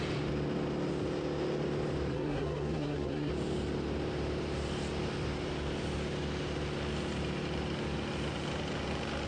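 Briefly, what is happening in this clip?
Heavy equipment engines running steadily: a continuous low engine drone with no break.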